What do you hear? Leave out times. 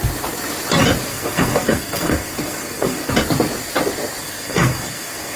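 Chicken livers sizzling in a hot non-stick frying pan.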